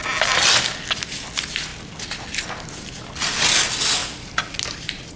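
Light clinks of a ceramic bowl and teapot set down on a tray. About three seconds in comes a short, soft trickle of tea poured from the teapot over rice in the bowl.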